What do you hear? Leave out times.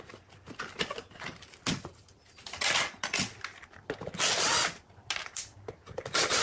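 Cordless drill-driver backing out the speaker drivers' mounting screws in many short trigger bursts, mixed with knocks of the parts being handled and lifted out of the cabinet.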